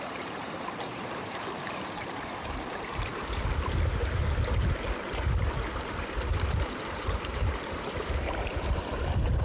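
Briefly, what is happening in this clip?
A mountain river rushing steadily over rocks.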